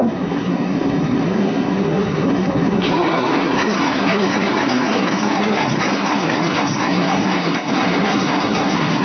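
Laboratory shaker running with a steady hum, as it shakes flasks of bacterial culture. About two and a half seconds in it turns into a busier, brighter rattle with a fast, even clatter.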